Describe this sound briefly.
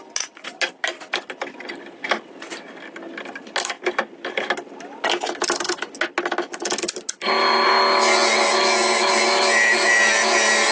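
WEN benchtop drill press motor running while a Forstner bit bores into stacked plywood, in two steady stretches.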